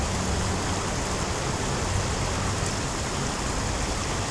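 Steady outdoor rushing noise with a low rumble underneath, unchanging throughout.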